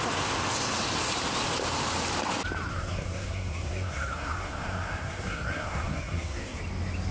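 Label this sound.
birds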